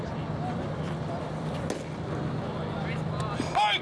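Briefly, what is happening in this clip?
Baseball game sound during an at-bat.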